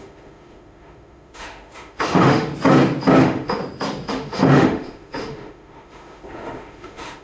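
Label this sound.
drill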